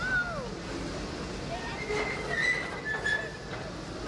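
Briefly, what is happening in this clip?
Loaded flatcars of a military freight train rolling past: a steady low rumble of steel wheels on rail.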